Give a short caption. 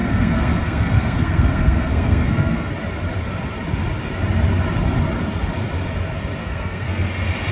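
Airbus A321neo jet engines at takeoff power as the airliner runs down the runway and climbs away: a loud roar with whining tones that fall in pitch as it passes.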